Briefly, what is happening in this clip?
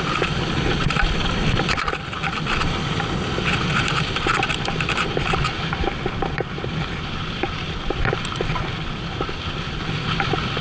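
Mountain bike rolling fast down a dry dirt and rocky trail: a steady rumble and hiss of tyres on dirt and gravel, broken by frequent irregular sharp clacks and rattles as the bike hits bumps and rocks.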